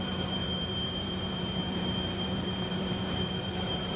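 Enclosed gas turbines of a combined heat and power plant running: a loud, steady roar with two constant high-pitched whines and a low hum.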